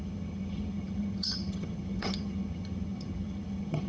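Three short, sharp plastic clicks, the loudest about halfway through, from handling an EasyTouch uric-acid test-strip vial with its flip-top lid and code chip, over a steady low hum.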